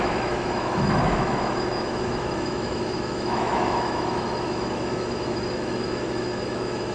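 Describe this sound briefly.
A steady mechanical drone with several constant whining tones runs throughout. Over it come a few brief knocks and short bursts of noise from racquetball play on the court.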